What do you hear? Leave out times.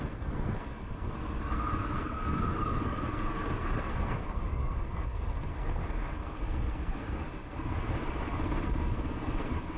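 Royal Enfield motorcycle running steadily on the move, with wind rushing over the helmet-mounted microphone.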